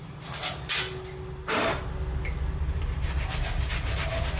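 Blue scuff pad scrubbing the gasket surface of the Cobra's aluminium engine block in quick back-and-forth strokes, cleaning it before reassembly. Two short knocks come about one and two seconds in, before the steady scrubbing takes over.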